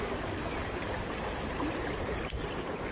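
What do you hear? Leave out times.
River water running over shallow rocks, a steady rush.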